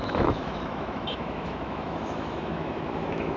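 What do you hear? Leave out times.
Honda CRF250L's single-cylinder four-stroke engine running while riding at low speed, mixed with road and wind noise.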